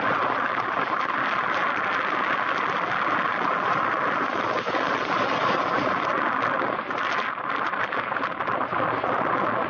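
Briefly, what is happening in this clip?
Sikorsky CH-54A Skycrane heavy-lift helicopter flying, its rotors and twin turbine engines making a loud, dense, steady noise that rises and dips a little in level.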